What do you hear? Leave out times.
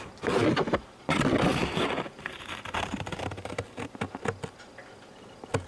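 Funko Pop cardboard box being pulled apart by hand, its side panel separated from the back panel: irregular bursts of tearing and scraping cardboard, with crackles and taps between them.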